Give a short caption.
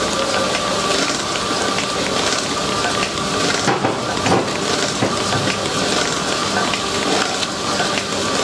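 Electric paddle mixer churning thick grey cement mix in a steel drum: a steady crackling, swishing noise with a faint steady whine underneath.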